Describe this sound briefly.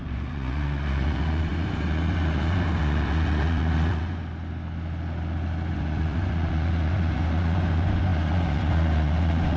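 A Farmall tractor's engine running steadily as it drives by.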